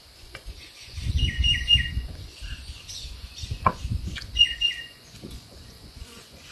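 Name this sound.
bird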